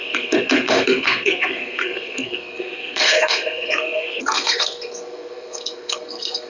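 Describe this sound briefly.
Irregular clicks, taps and short rustles of homemade fidget toys and notebook paper being handled close to the microphone, over a faint steady hum.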